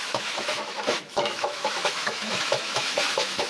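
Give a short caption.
Egg fried rice sizzling in a wok over a gas burner, with a metal ladle scraping and clacking against the wok as the rice is stirred.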